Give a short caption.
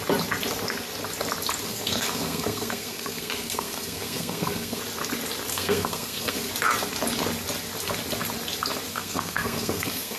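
Thick vegetable curry bubbling in a steel pot, with a steady fizz and small pops, while a steel ladle stirs it and clinks against the pot.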